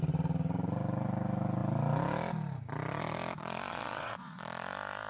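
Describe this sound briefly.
Kawasaki ER-6 parallel-twin engine swapped into a Yamaha quad, pulling away from low revs and accelerating hard.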